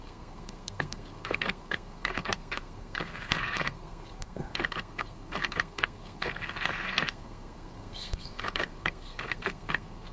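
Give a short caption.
A fork breaking into a chocolate chip muffin: crackly tearing of the crumb and clicks of the fork, in irregular bursts.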